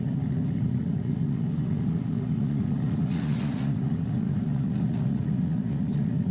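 Aston Martin One-77's 7.3-litre V12 idling steadily while the car stands still, with no revving.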